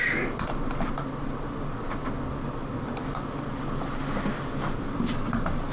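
A few faint, scattered clicks of a computer mouse against quiet room tone, with a short breathy hiss near the end.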